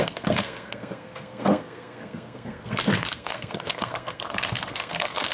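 Foil wrapper of a baseball card pack crinkling and tearing as it is handled and ripped open by hand. A few separate crackles come first, then denser crinkling over the second half.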